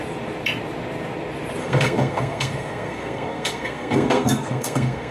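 A few separate knocks and clatters, the loudest about two seconds in and again around four seconds in, as a person sits back down at a table and handles a bowl and chopsticks.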